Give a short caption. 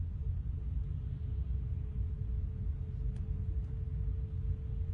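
Road noise heard inside a moving car's cabin: a steady low rumble of the engine and tyres on wet asphalt.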